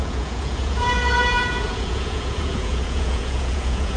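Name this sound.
car horn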